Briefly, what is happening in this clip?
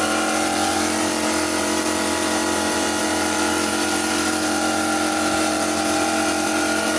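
Air compressor motor running steadily, with the hiss of a cup-type paint spray gun spraying black paint.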